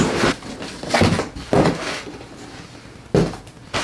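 Cardboard boxes being lifted out of a large shipping box and set down on a wooden table: rustling and scraping of cardboard with a few knocks, the sharpest a little over three seconds in.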